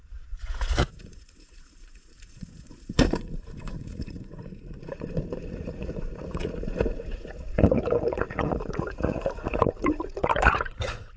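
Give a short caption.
Water gurgling and splashing in irregular bursts.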